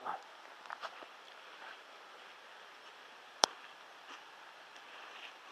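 Steady light hiss of rain falling, with one sharp click about two-thirds of the way through.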